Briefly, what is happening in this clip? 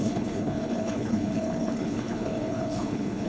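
Steady machine hum with a held tone, with two sharp knocks of a kitchen knife against a plastic cutting board as mackerel fillets are cut in half.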